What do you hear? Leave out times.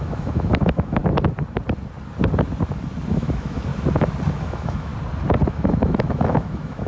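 Wind buffeting the microphone of a camera moving along a road, a steady low rumble broken by irregular crackles and pops.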